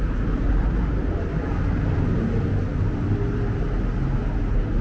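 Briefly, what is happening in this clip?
City street traffic.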